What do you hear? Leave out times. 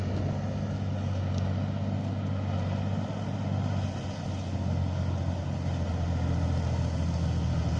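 BMP-1 infantry fighting vehicle's UTD-20 V6 diesel engine running as the tracked vehicle drives past.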